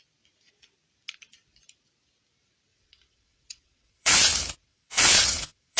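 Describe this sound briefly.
A few faint clicks and taps from a small plastic doll being handled.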